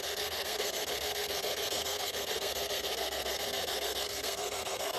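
P-SB11 spirit box radio sweeping through the radio band, giving a steady hiss of static chopped into rapid, even pulses several times a second as it skips from station to station.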